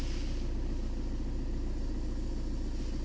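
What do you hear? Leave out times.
Fiat Grande Punto's engine idling, heard from inside the cabin as a steady low rumble.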